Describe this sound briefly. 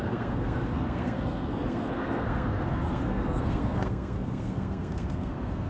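Airplane flying overhead.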